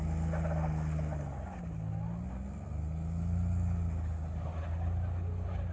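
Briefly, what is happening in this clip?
Tracked all-terrain vehicle's engine running, its pitch rising and falling as the driver works the throttle to crawl across bog.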